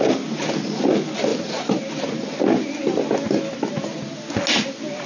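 Pink ribbon wand cat toy swept and flicked over carpet: a series of soft rustles and brushes about a second apart, with one sharper rustle about four and a half seconds in.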